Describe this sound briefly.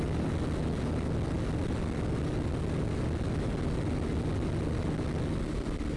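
Motorcycle engine running at a steady, unchanging pitch, with a steady rushing noise over it.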